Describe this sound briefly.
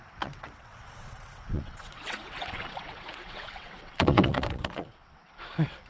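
Water sloshing and splashing around an aluminium-framed canoe on a fast, flood-high river, with irregular knocks and splashes throughout.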